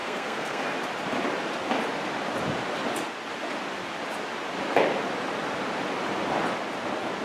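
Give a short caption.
Steady outdoor rushing noise with a few faint, scattered knocks.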